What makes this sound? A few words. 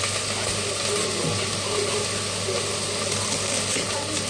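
frying food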